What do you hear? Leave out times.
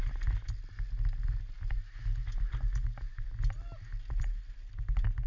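Mountain bike riding fast down a dirt trail: heavy wind rumble on the microphone under constant rattling and knocking of the bike over bumps, with tyre hiss on loose dirt.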